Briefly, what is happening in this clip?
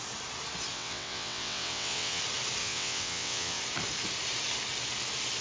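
Shredded potato, onion and carrot sizzling in oil in a frying pan as they are stirred with a wooden spoon.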